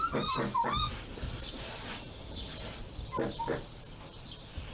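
A raccoon giving faint, high squeals that rise in pitch: a quick run of three or four near the start and a pair about three and a half seconds in. A cricket chirps steadily underneath, about three times a second.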